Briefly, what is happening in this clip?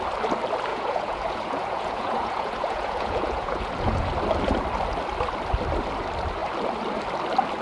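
Shallow river water flowing steadily over gravel, with a few short low thumps.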